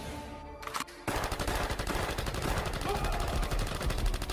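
A rapid burst of sharp cracks, like automatic gunfire, starting just over a second in and running several seconds without a break.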